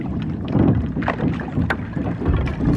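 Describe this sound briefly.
People wading through icy water, splashing and breaking thin ice, with repeated cracks and knocks of ice sheets and chunks.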